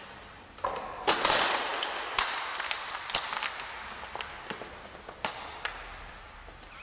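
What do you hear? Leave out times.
Sharp knocks and clanks of weightlifting equipment echoing in a large gym hall.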